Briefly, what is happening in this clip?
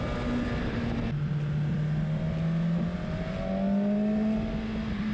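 BMW S1000RR's inline-four engine heard from onboard at track speed, its pitch rising and falling through the corners.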